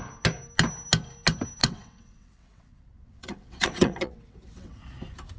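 Wooden-handled hammer striking the steel mounting bolt of a 2013 GMC Acadia's rear shock to drive it out: a run of about six sharp metal strikes, roughly three a second, with a ringing tone. After a pause, a second quick burst of four or five strikes comes about three seconds in.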